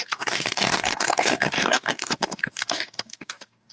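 Foil wrapper of a 2018 Panini Unparalleled football card pack being torn open and crinkled in the hands: a dense run of crackles that stops about three and a half seconds in.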